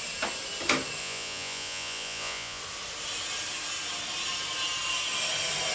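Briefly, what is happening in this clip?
Plastic water pipe and push-fit plumbing fittings being handled and fitted by hand.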